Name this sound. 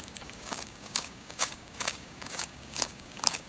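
stick scraping soil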